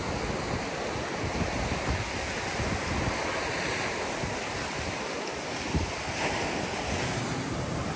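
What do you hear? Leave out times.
Small sea waves washing up a sandy beach and around rocks, a steady surf wash with wind buffeting the microphone.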